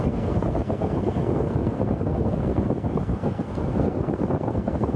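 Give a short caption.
Golf cart driving along a freshly graded unpaved dirt road: tyres rolling over the loose, uneven surface and the cart rattling, with wind buffeting the microphone.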